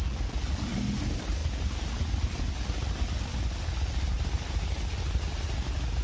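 A wooden rolling pin rolling puri dough back and forth on a wooden board, a steady low rumble.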